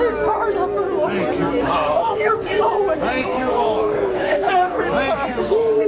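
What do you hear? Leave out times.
A congregation's many voices praying aloud at once, overlapping into a steady babble with no single voice standing out.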